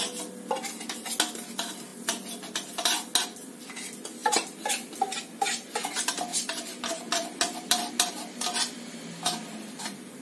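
A metal spoon scraping and clinking inside a small metal condensed-milk can, emptying out the last of the thick milk. The strokes are quick and irregular, some with a short metallic ring, and they thin out near the end.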